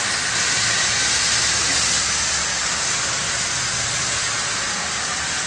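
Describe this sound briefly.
Dyson V8 Carbon Fibre cordless stick vacuum running steadily with its soft roller cleaner head, sucking up fine dust from a test strip.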